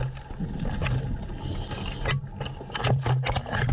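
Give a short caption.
Muffled underwater noise picked up by a diver's GoPro: water movement with many short knocks and clatters, over a low hum that comes and goes.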